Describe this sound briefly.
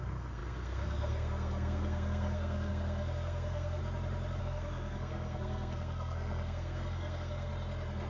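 JCB backhoe loader's diesel engine running, its revs rising and falling several times.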